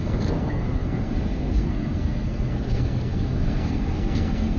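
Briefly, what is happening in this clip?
Wind rushing over the microphone of a bike-mounted action camera while riding through city traffic, with a steady rumble of street traffic underneath.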